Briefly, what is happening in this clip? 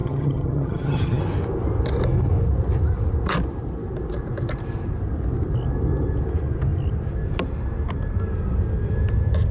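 Knife cutting and scraping at fishing line wound round an RC boat's propeller, with clicks of the plastic hull being handled over a low wind rumble on the microphone.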